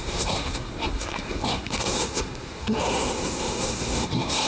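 A man crying quietly: sniffling and uneven breathing, with a longer breathy hiss of a sniff or exhale near the end.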